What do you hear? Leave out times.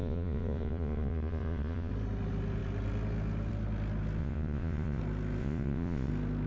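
A boat's outboard motor running steadily at a constant speed, with a regular pulsing in its low hum.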